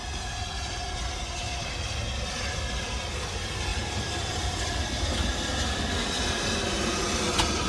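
BR Standard Class 5 steam locomotive No. 73082 running into the station platform, its rumble and wheel-on-rail noise growing louder as it draws alongside. A sharp click comes near the end.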